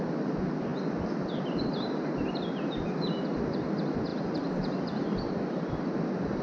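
Steady rush of flowing river water, with a small songbird singing a string of quick high chirps from about a second in until about five seconds in.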